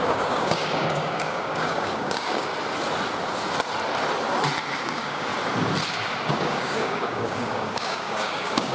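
Ice hockey play: skate blades scraping the ice and sharp clacks of sticks on the puck and against the boards, scattered through a steady arena hiss, with some shouting voices.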